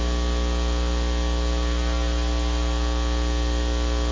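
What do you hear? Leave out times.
Steady electrical mains hum on the audio feed: a low buzz with a stack of even overtones, unchanging throughout.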